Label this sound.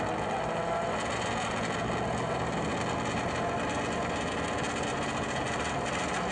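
car engine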